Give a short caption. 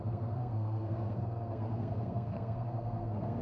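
DJI Phantom quadcopter's motors and propellers buzzing steadily as it hovers, a constant drone with a slightly wavering pitch.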